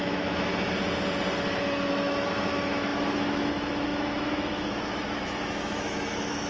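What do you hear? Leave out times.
Liebherr R 950 Demolition excavator at work: its engine and hydraulics drone steadily while masonry and concrete crack and crumble under the demolition tool.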